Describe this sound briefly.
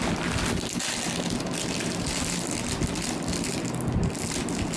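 A paper bakery bag with a plastic window crinkling and rustling as it is handled and opened.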